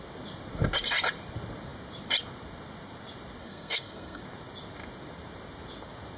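Barn swallow nestlings in the nest giving faint, high, short peeps that fall in pitch, repeating about twice a second. A cluster of loud, sharp, scratchy sounds comes about half a second in, and two single ones follow later.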